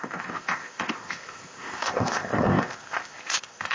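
Hands handling a plastic battery-operated saxophone Santa figure: irregular clicks and knocks.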